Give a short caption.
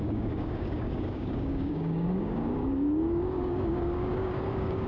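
Off-road race car's engine under hard driving.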